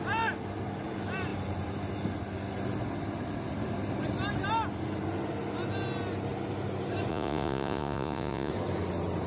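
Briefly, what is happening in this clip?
Diesel engines of two Preet combine harvesters running steadily while one tows the other, stuck in a ditch, out on a strap.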